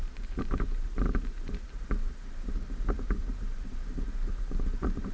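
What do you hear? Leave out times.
2014 Ford F-150 pickup driving over rough, rutted beach sand: a constant low rumble with frequent irregular knocks and rattles as it jolts along.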